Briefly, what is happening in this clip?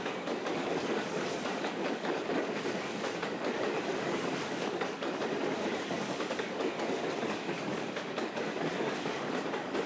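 Freight cars rolling steadily past on the rails: a continuous rumble and clatter of wheels.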